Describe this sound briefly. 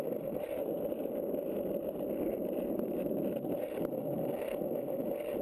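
Skateboard wheels rolling over asphalt in a steady, loud rumble, with occasional small clicks and knocks from bumps in the road surface.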